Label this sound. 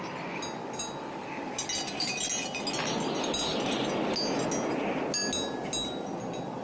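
glass prisms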